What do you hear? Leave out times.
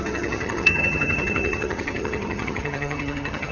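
Diesel engine running steadily, driving a 12-inch tube well pump, over the rush of water gushing from the pump's outlet pipe.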